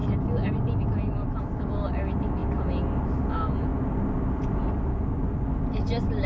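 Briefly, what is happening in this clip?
Cabin noise of a 2019 Aston Martin DB11 V8 cruising at a steady speed: its 4.0-litre twin-turbo V8 runs with an even low hum, under road and tyre noise.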